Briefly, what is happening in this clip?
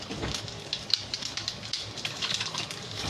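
Dried fish (daing) frying in hot oil in a wok, the oil sizzling with frequent sharp crackling pops.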